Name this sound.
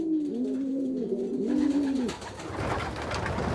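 pigeon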